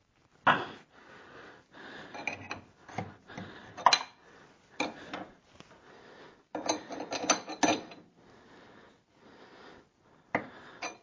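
Steel wrench clinking and scraping against a bolt and the tractor's steering fork while it is turned in. Irregular sharp metallic clicks with softer rubbing between them, and a quick run of clicks near the middle.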